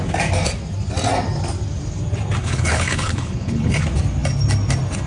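Hand tools scraping and rubbing on a hard surface, with scattered light knocks and clicks and one stronger scrape about two and a half seconds in, over a steady low hum.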